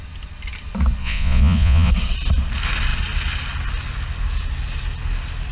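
Wind buffeting the microphone and water rushing along a yacht's hull, with a cluster of camera-handling thumps and knocks about half a second in.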